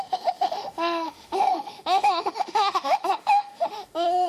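Baby laughing in a run of high-pitched peals, one burst after another.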